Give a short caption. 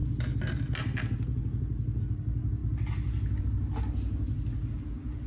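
Makita 1900B 82 mm electric hand planer running free, not cutting.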